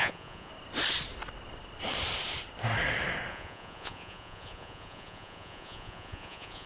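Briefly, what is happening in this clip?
Insect ambience: a steady high insect drone with scattered short chirps.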